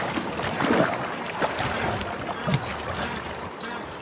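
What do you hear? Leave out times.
Water splashing and sloshing as a large crocodile moves through shallow water dragging a hippo carcass.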